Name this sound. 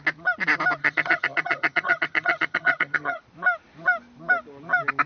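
goose call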